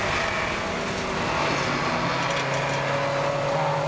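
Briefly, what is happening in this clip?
Inside the cabin of a Spec Miata race car at racing speed: the four-cylinder engine runs hard under a steady rush of wind and road noise.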